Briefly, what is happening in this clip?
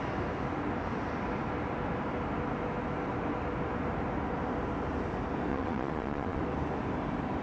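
Steady urban background noise: a continuous low rumble of distant city traffic with a faint steady hum running through it.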